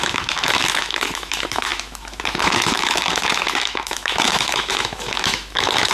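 Crinkling of a sealed plastic toy pouch as the foam unicorn squishy inside it is squeezed by hand, in repeated squeezes with brief pauses.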